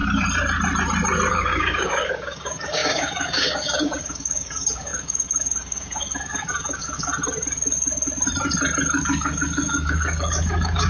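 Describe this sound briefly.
Truck engine running with a low rumble that swells and eases as it drives slowly over a rutted dirt road, heard from inside the cab, with a few knocks and rattles from the cab as it bounces.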